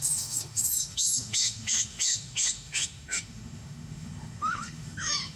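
Newborn macaque screaming in distress: a quick run of short, high-pitched shrieks, about three a second, that stops about three seconds in, then two wavering cries near the end.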